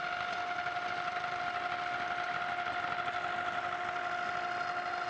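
DeWalt cordless trim router running in a 3D-printed lathe attachment, its bit cutting a spinning wooden dowel down to round as a cordless drill turns the dowel through: a steady high whine with a rough cutting rasp over it.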